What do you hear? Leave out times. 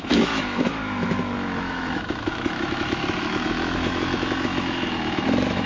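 Dirt bike engine running under load as the bike pulls away from a stop and climbs a rocky trail.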